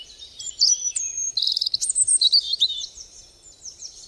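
Birdsong: several birds chirping and trilling in quick, high calls, busiest in the middle and thinning out toward the end.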